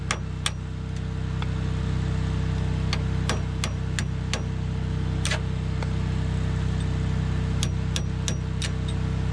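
Hammer striking a steel punch held against a conveyor shaft bearing, sharp metallic knocks in three quick runs of several blows each. A steady engine hum runs underneath.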